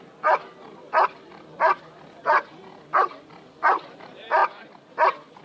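A German Shepherd's steady hold-and-bark at the blind: loud, evenly spaced barks, about three every two seconds, at the helper hidden inside, the guarding bark of IGP protection work.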